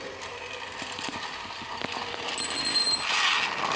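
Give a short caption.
Battery-powered toy train's small electric motor whirring steadily, with its plastic wheels rattling along plastic track.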